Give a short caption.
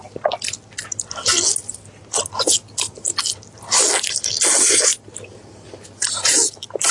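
Close-miked eating: glazed roast meat being torn and bitten off a large bone and chewed, in irregular bursts with short pauses between them.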